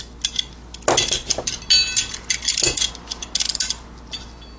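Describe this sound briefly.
Light metallic clicks and clinks of small screws and hardware being handled and fitted into motorcycle clip-on handlebar clamps.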